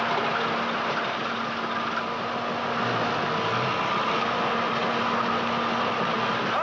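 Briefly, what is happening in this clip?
Lorry engine running steadily.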